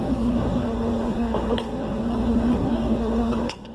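Steady electrical hum in a small room, with a few light clicks from a plastic eyeshadow compact and brush being handled. The loudest click comes near the end, after which the sound dips briefly.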